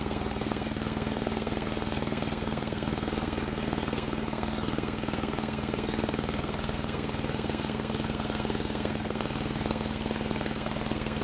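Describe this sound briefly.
Large circular saw blade of a homemade sawmill running steadily with a constant hum.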